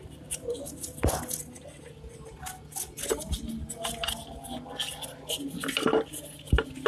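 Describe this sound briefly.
Scattered clicks, taps and light scraping of hand work on a scooter's crankcase while the crankshaft oil-seal area is cleaned with petrol.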